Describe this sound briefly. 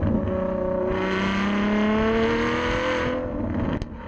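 Ferrari FF's V12 heard at the tailpipes through a Tubi Style valved exhaust while driving. The note climbs with the revs and drops sharply at each upshift, several times over.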